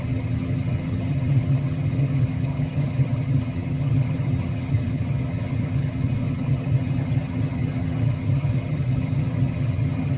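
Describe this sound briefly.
Steady low mechanical hum with an even, rapid throb, like a motor or appliance running.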